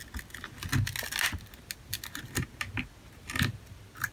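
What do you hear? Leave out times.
Irregular small clicks, taps and scrapes of pry tools working around the edge of a smartphone's plastic frame to separate the display.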